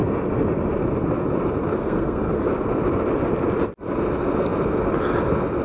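Motorcycle on the move: steady riding noise of wind rushing over the camera microphone mixed with engine and tyre noise. The sound cuts out for an instant about three and a half seconds in.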